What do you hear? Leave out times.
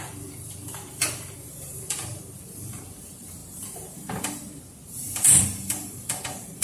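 Scattered light clicks and taps of hands, tools and wire working inside a metal breaker panel.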